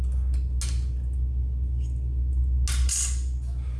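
A metal clay blade scraping against a hard work surface as it is slid under a sheet of polymer clay: a short scrape just under a second in, and a louder, longer one about three seconds in, over a steady low hum.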